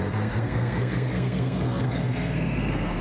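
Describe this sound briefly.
Heavy diesel truck engines running and revving as trucks move off and drive past, the engine pitch rising and falling.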